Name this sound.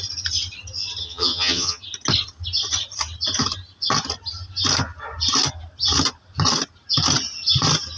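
digging tool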